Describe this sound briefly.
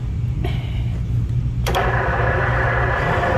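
Valve seat machine's spindle motor running with a low hum.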